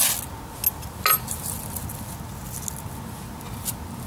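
Fire steel (ferro rod) scraped hard with a striker to throw sparks onto teasel-head tinder: a few short, sharp scrapes in the first second and a half, the loudest just over a second in, and a faint one near the end.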